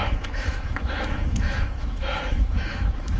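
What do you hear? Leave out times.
Mountain biker breathing hard under race effort.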